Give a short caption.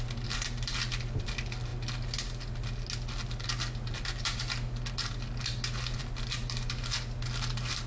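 Rapid plastic clicking and clacking of a Type C 46mm mini 4x4x4 cube as its layers are turned in a timed solve, with turns coming thick and fast throughout. A steady low hum runs underneath.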